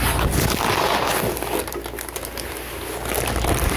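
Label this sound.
packaging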